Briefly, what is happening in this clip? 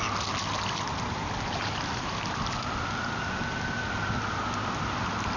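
An emergency-vehicle siren wailing.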